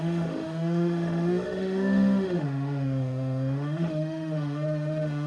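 Two-stroke chainsaw cutting down a star pine, running continuously, its engine pitch dropping about two and a half seconds in and climbing back up about a second later.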